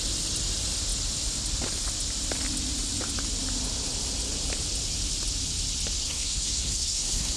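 Steady high-pitched drone of a summer insect chorus, with a low rumble underneath and a few faint clicks.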